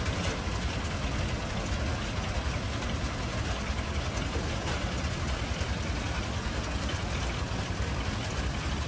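Rice threshing machine running steadily, powered by a two-wheel walking tractor's engine, as rice sheaves are fed into the drum and straw is blown out. A continuous engine drone with a fast low chugging and the rush of the threshing drum.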